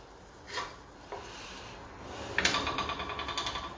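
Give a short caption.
Silicone tongs knocking against and scraping a non-stick frying pan as chicken wings are lifted out.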